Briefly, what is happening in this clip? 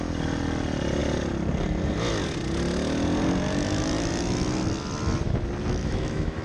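Small single-cylinder four-stroke pit bike engines under way, revving up through the gears: the engine pitch climbs in runs and drops back at gear changes.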